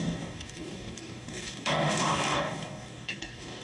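Metal grill tongs knocking against a gas grill's grate while lifting hot dogs onto a plate. There is a sudden clatter about two seconds in that fades over about a second, and a light click later.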